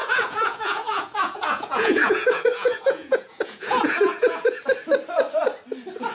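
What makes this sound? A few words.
laughter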